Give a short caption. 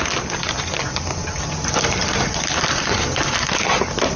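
Cat crunching dry kibble close up.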